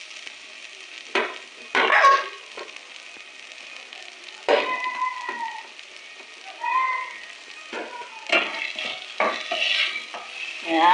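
Tripe frying with tomatoes and onions in a stainless steel pot: a steady sizzle, broken by a spoon stirring and scraping against the pot several times.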